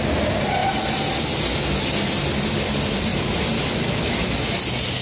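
Steady hissing workshop noise over a faint low hum, with a louder rush of hiss near the end.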